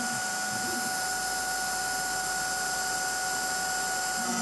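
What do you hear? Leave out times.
Router CNC spindle at 10,000 rpm running a 1/4-inch 45° chamfer endmill, cutting a light chamfer in aluminium.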